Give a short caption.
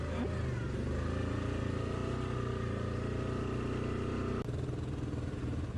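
ATV engine running steadily as the quad is ridden along a rough trail.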